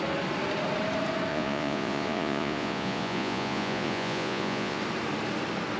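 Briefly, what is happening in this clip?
Self-propelled crop sprayer running as it drives past and away across the field: a steady engine and rushing noise with a faint tone gliding slightly upward early on.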